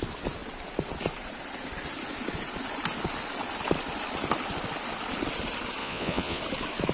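Shallow mountain stream running and gurgling, with many small irregular splashes and a steady high-pitched hiss over it.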